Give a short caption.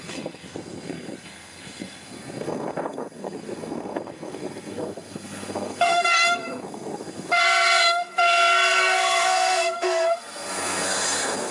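Passenger train passing close by on the rails, sounding its horn.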